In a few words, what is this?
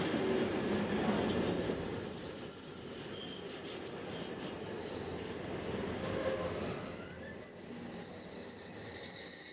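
freight train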